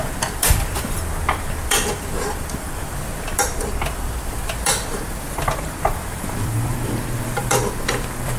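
Snapper heads simmering in sake broth in a wok, punctuated by several sharp clicks of chopsticks and a metal spoon against the pan as broth is spooned over the fish.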